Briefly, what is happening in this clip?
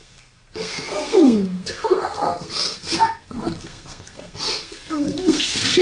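Wordless vocal reactions from young women.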